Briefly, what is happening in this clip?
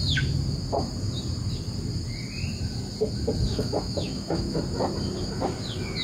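Domestic chickens clucking softly as they forage, over a steady high insect drone and many quick chirps that fall in pitch.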